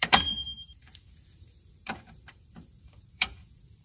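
Metal clicks of a brake spring tool working the return springs off the anchor pin of a rear drum brake. One sharp, ringing metallic clank comes about a third of a second in, then two lighter clicks.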